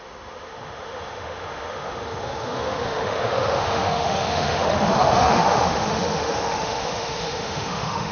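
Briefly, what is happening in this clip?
Jet engines of a Boeing 737-900ER (CFM56 turbofans) moving along the runway, growing louder as it approaches, with a high whine over the engine noise.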